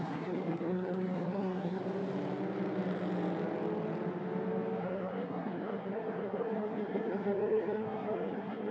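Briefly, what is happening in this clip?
A field of mini stock race cars running at speed on a dirt oval, several engines overlapping and rising and falling in pitch as the cars come through the turns and pass, with swells as the pack draws nearer.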